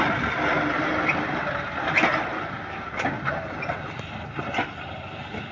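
John Deere 5065E tractor's diesel engine running under load as it pulls a disc plough through dry, brushy soil, with scattered sharp cracks and clatters from the discs. The sound grows fainter as the tractor moves away.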